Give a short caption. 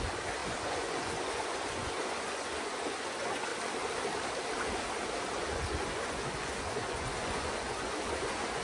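Water rushing steadily through a breach torn in a beaver dam, the pond draining out through the gap in a continuous, foaming flow.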